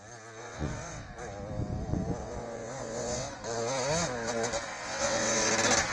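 Yamaha DT 125 R's two-stroke single-cylinder engine revving up and down as the bike rides closer, growing steadily louder. The bike is restricted at the CDI and, by the rider's account, makes no real power.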